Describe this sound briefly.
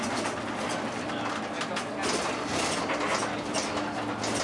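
Cabin noise inside a moving city bus: a steady engine drone with road noise and irregular rattling of the interior.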